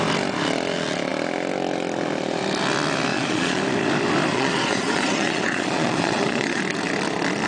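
A pack of racing quad bikes passing close by, many engines revving hard at once, their overlapping pitches rising and falling as riders open and close the throttle.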